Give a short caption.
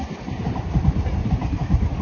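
An Indian Railways WAP-4 electric locomotive and its express passenger coaches passing at speed, the wheels clattering over the rails.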